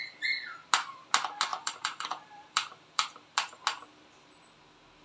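A dog's short high whine, then about a dozen sharp clicks and taps over some three seconds as a pouch of freeze-dried beef dog food is shaken and tapped out over a ceramic bowl.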